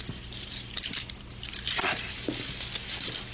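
Steel handcuffs clinking and clicking, a run of short irregular metallic clicks from the chain and cuffs as the cuffed hands move.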